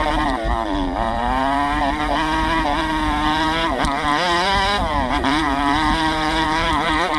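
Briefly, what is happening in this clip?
Single-cylinder 125cc four-stroke dirt bike engine being ridden hard on a rough trail. The revs rise and fall constantly as the throttle is worked.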